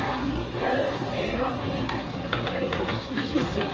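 Murmured talk in a restaurant dining room, with a few clicks of knives and forks on plates about two and a half seconds in.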